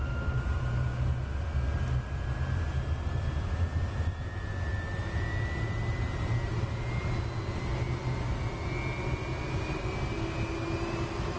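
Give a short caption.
Westinghouse J34 turbojet engine running on a ground test stand: a loud, steady jet roar with a whine that rises slowly and steadily in pitch as the engine gains speed.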